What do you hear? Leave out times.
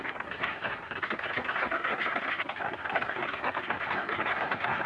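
A crowd of men scrambling onto benches at mess tables: a dense, noisy commotion full of many small knocks and clatters.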